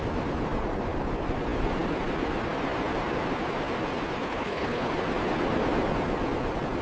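Steady rushing noise of ocean surf, an even wash with no distinct breaking waves.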